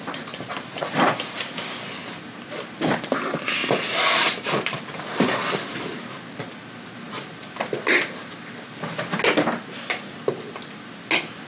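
Scissors snipping and scraping through packing tape on a cardboard doll box, with scattered clicks and rustles of the cardboard. One sharp snap about seven and a half seconds in is the loudest sound.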